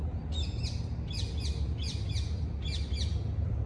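A bird calling repeatedly: a quick run of about five high chirps, each falling in pitch, starting about half a second in, over a steady low rumble.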